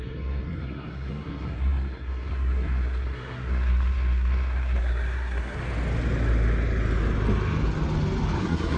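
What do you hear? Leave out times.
Street traffic.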